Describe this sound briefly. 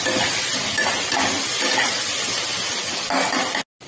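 Chopped onions sizzling in hot oil in a nonstick pot, stirred with a metal spatula that scrapes and taps against the pan now and then.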